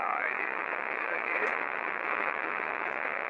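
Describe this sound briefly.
CB radio tuned to lower sideband putting out steady, band-limited static hiss through its speaker.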